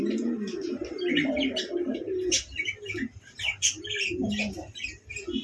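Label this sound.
pigeon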